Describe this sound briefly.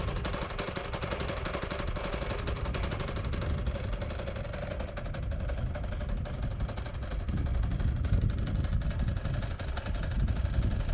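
Honda GX160 single-cylinder four-stroke engine on a walk-behind power trowel, running steadily at idle with a rapid putter.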